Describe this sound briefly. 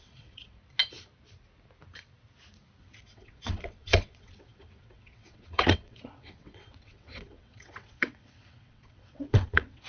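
Scattered clicks and knocks of an FX Impact M3 air rifle being handled while its barrel is fitted back into the action, with a handful of louder knocks spread through.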